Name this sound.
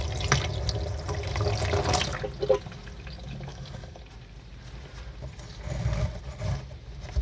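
squeegee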